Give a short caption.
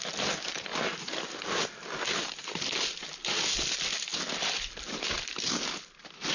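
Footsteps over loose stones on a lake shore.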